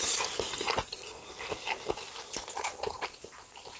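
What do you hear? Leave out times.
Close-miked eating sounds: a man chewing and biting mouthfuls of spicy bibimbap, with dense, irregular wet smacks and crunches.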